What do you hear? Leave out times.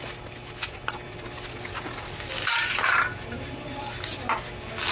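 A cardboard box being opened by hand.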